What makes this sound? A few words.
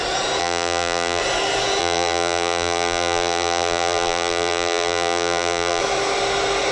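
heat gun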